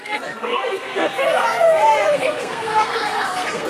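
Several people talking at once in indistinct chatter, with no single clear voice.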